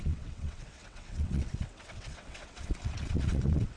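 Low, muffled rumbling and bumping noise on the microphone, coming in three bursts.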